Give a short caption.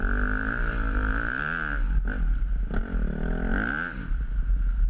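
Yamaha dirt bike's engine running under a rider on a rough trail.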